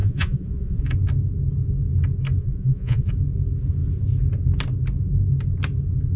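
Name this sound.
light switch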